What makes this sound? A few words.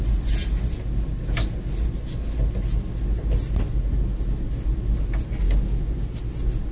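hum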